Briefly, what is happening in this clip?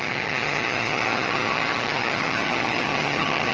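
Tractor-driven threshing machine running steadily under load as sheaves are fed in: the thresher's drum and blower churning with the New Holland 640 diesel tractor's engine running underneath.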